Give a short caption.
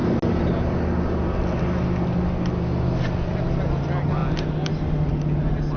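A steady low motor drone with a few faint short clicks through it.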